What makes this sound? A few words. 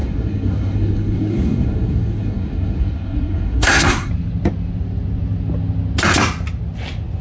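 brad nailer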